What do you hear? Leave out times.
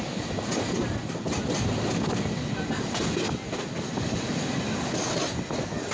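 Passenger express train running, heard from aboard: a continuous loud rumble and rattle of the coaches with repeated clacks of the wheels over rail joints.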